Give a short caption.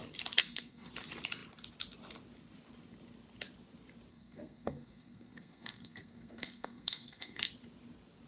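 Thin plastic wrapping and a water-soaked white fibrous pad crinkled, squeezed and torn apart by hand in a bowl of water, with water dripping back into the bowl: faint, irregular crackles and wet squishes.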